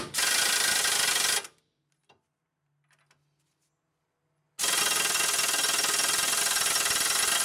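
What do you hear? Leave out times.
Impact wrench hammering on the 32 mm front axle nut of a 2002 Mitsubishi Lancer: a brief blip.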